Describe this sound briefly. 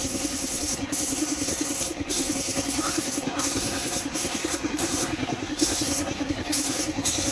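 Paint spray gun hissing in many short, repeated bursts as the trigger is pulled and released, spraying blue paint, over a steady low hum.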